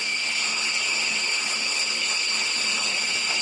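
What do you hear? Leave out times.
SG907 GPS quadcopter's motors started and running at idle on the ground: a steady high whine with several tones.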